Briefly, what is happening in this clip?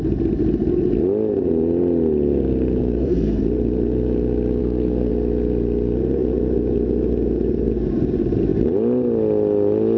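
Sport motorcycle engine running under way.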